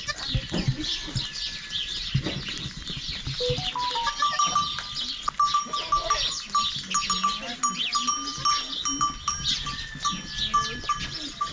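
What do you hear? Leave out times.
A flock of goats and sheep with neck bells clinking continuously, a dense jangle of small bells that stays steady throughout.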